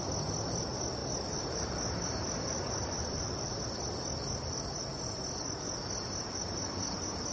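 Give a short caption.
Crickets chirring in a steady, continuous high-pitched trill, over a low background rumble.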